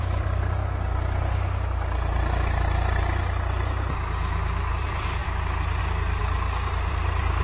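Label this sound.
tractor engine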